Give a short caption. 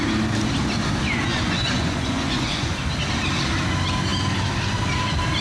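Outdoor ambience: scattered short bird chirps, several of them quick downward-swooping calls, over a steady low hum.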